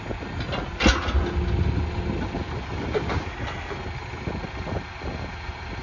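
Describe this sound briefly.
Mack MRU front-loader garbage truck with a Heil Odyssey body running.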